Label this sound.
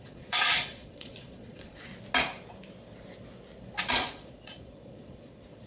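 spoon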